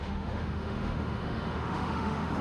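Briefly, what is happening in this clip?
Tractor-driven straw blower running steadily as it blows chopped straw bedding across a calf pen.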